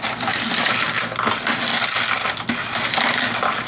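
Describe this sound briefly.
Close handling noise.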